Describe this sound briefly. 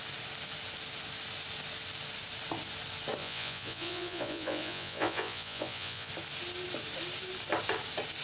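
Chopped onions sizzling in hot oil in a nonstick pan: a steady frying hiss.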